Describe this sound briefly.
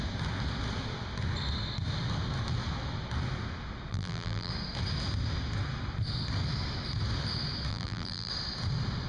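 Basketball game in a large gym: a basketball bouncing on the hardwood floor and sneakers giving short high squeaks, with the hall's echo.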